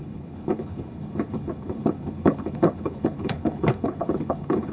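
Screwdriver driving a small screw back into a Technics SL-1900 turntable's tonearm lift mechanism: a run of small, irregular metal clicks and ticks, several a second, starting about a second in.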